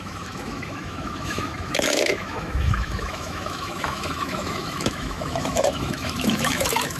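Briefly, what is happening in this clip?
Water sloshing and trickling as a hand moves clear plastic toy capsules about in a shallow pool.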